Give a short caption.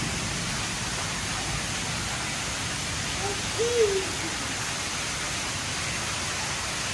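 Heavy rain falling, a steady hiss with no letup.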